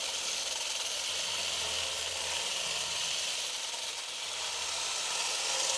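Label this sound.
immersion blender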